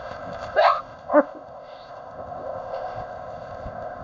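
A dog playing in snow gives two short yelps about a second in, the first rising sharply in pitch and the second falling, with soft crunching of steps in snow behind.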